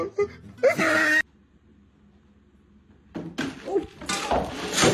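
A short loud cry about a second in, then a brief near-silent gap. After that, a scuffle and a loud clattering crash: a container of dry cat food knocked off a shelf by two cats tussling, with kibble scattering across the floor.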